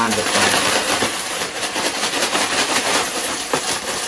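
Plastic zip-top bag of crushed potato chips being squeezed and kneaded by hand to work jelly through them, a continuous crinkling, crunching rustle with many small crackles. A short laugh trails off at the very start.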